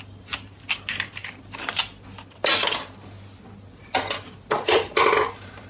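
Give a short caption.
Hand-tool work on an old light fitting's plastic mounting box against a brick wall: a run of small screwdriver clicks and scrapes.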